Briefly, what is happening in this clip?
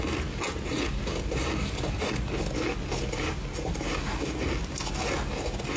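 Freezer frost being scooped with a metal spoon and bitten and chewed, a dense, irregular run of crisp crunches and scrapes.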